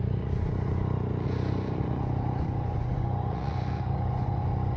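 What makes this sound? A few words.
motorcycle engine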